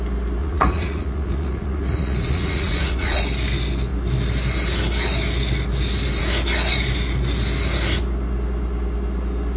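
A steel knife blade (154CM, Benchmade Mini Griptilian) stroked repeatedly across a soaked 220-grit water stone: gritty scraping in a series of strokes that stops about two seconds before the end. A light click comes about half a second in.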